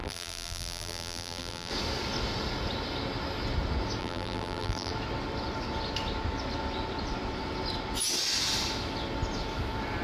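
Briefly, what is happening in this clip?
CSR SDA4 diesel-electric locomotive running coupled to a cement wagon train.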